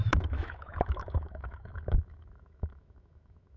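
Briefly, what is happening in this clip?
Wind rushing over a helmet-mounted GoPro as the lost skydiving helmet tumbles down on its own: a loud, steady rush.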